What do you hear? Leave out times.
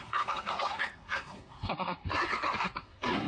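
A German Shepherd-type dog growling and barking in short bursts while biting at its own hind leg.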